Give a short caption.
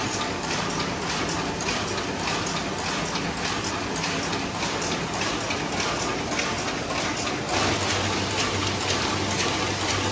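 Somtaş TR 15-32 twisted-handle paper bag making machine running: a fast, even mechanical clatter over a steady hum.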